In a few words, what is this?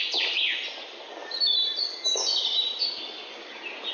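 bird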